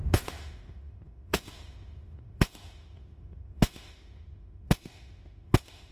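Suppressed Glock 26 pistol with a SilencerCo Omega 9K silencer firing six shots of 147-grain subsonic 9mm, about one a second. Each shot is a short, sharp report with a brief fading tail.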